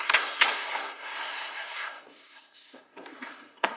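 Plastic LEGO Duplo baseplates sliding and scraping across a tabletop, with a couple of sharp knocks in the first second. The scraping dies down about two seconds in, and a loud knock comes near the end.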